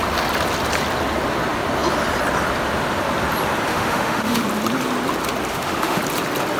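Shallow river water flowing over rocks: a steady rushing and trickling, with a few small splashes near the start.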